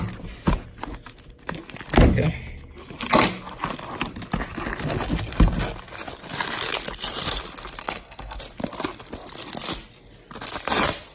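Clear plastic shrink wrap being torn and crinkled off a cardboard trading-card hobby box: irregular rips and crackles, with one thump about two and a half seconds in.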